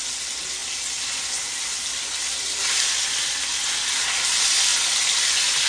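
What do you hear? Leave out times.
Beef chuck roast sizzling as it sears in hot olive oil in a Dutch oven.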